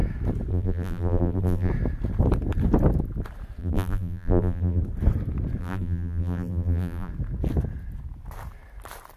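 Footsteps crunching up a trail of loose stones at a steady walking pace, over a low rumble. The steps get quieter near the end.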